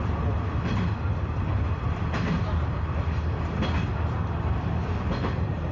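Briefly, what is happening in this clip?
Cabin sound of a KiHa 126 series diesel railcar running at speed: a steady low rumble from the engine and running gear.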